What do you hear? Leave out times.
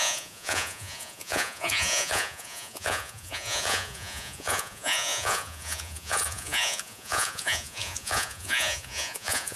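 Becker BK9 bowie knife chopping into hard wood.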